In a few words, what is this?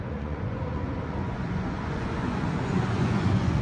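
traffic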